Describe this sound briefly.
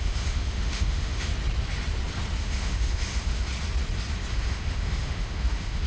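Freight cars of a slow-moving Norfolk Southern mixed freight train rolling along the track with a steady low rumble and faint, irregular light clicks from the wheels.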